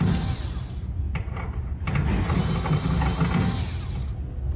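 Small cordless electric screwdriver whirring as it drives a bolt in a wooden board, in two runs: one stopping about a second in, the other from about two seconds to just past four, with a couple of sharp clicks from the bit on the bolt head.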